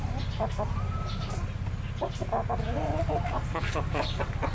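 Chickens clucking in short, repeated calls over a steady low hum.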